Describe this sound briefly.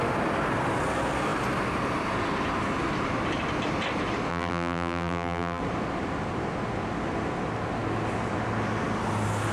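Steady road traffic noise of cars and trucks passing close by, swelling and easing slowly with no single sharp event.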